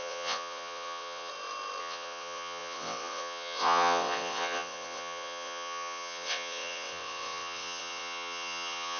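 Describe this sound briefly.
Hydraulic log splitter running with a steady whine while its ram forces through a damp stump.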